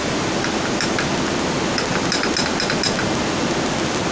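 Light, irregular clicking of an FPU PWWc egg-beater hand drill's blue plastic crown gear being turned slowly by hand against its metal pinion, the clicks bunching up about two to three seconds in.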